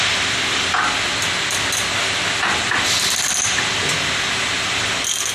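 A socket wrench with a large socket is fitted and turned on the brass seat of a pneumatic actuator held in a vise, giving a few sharp metal clicks and a quick run of small ticks about three seconds in, over a steady background hiss.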